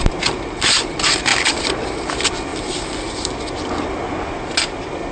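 A loud steady background noise cuts off suddenly just after the start. Then comes a quiet stretch with a few short rustles and clicks of paper and plastic packaging being handled, mostly in the first couple of seconds and once more near the end.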